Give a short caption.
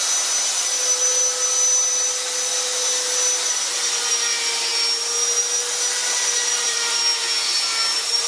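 Hand-held electric grinder running steadily at high speed on carved wood: a constant high whine with a gritty hiss.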